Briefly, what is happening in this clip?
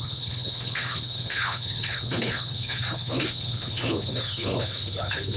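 A steady high trilling of crickets and other insects, with scattered sharp pops and crackles from the open wood fire roasting a whole pig on a spit.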